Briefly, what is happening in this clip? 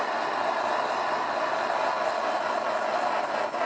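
Hose-fed propane torch burning steadily, a continuous hissing roar of the flame that holds the same level throughout.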